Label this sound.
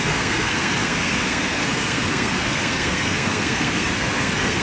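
labeling machine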